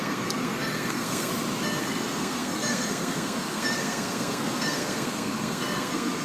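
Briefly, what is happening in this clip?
Volkswagen Jetta SportWagen's dashboard warning chime repeating quick short beeps over a steady low hum, with the driver's door open and the key in the ignition.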